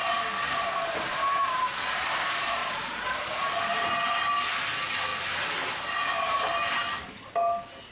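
A steady hissing sizzle with wavering whistle-like tones running through it, which stops suddenly about six and a half seconds in; a single sharp knock follows.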